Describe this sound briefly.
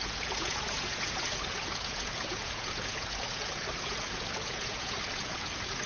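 Shallow woodland stream running over stones, a steady rush of water.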